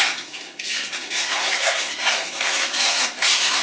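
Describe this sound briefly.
A small latex balloon being twisted by hand: a run of rubbery squeaks and rubbing as a 5-inch round balloon, inflated only a little, is divided in half and worked between the fingers.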